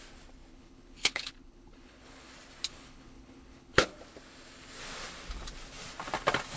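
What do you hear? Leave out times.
Fabric rustling as a cloth bag is handled and packed, with a few sharp knocks and clicks in between.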